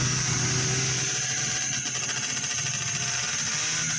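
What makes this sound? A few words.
snowmobile engine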